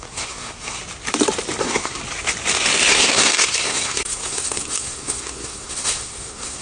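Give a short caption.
A pig rooting and trampling through dry leaf litter: dry leaves crackling and rustling.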